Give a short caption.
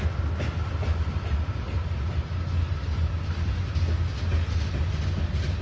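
BNSF freight train's covered hopper cars rolling past with a steady low rumble and wheel noise.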